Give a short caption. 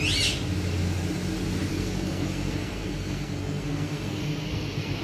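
Steady low rumble.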